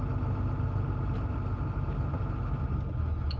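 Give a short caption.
International CE300 school bus's 7.6 L MaxxForce DT diesel running as the bus drives slowly, heard from inside the cab.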